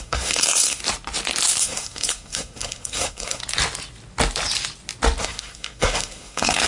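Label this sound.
slime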